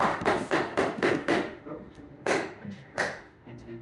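A small group applauding: a quick run of overlapping claps that dies away after about a second and a half, followed by two separate sharp sounds.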